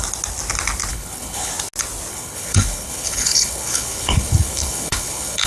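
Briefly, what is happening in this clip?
Knife cutting through a baked chocolate chip muffin: quiet crackles and scrapes as the blade goes through the crust and crumb, with a few sharper clicks.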